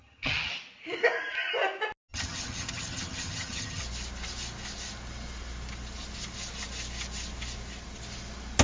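A brief burst of loud noise and a short wavy voice sound, then a steady low hum from an open refrigerator, with one sharp click near the end.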